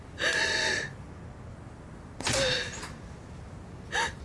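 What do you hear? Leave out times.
A door being opened: a few sharp clicks and knocks from the handle and latch, with three brief pitched sounds.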